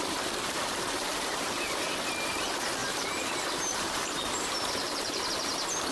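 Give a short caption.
Steady running water, like a stream.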